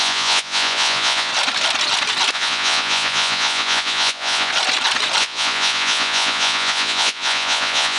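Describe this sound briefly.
Antique hit-and-miss stationary gasoline engines running, a steady mechanical clatter with no pause across the whole stretch.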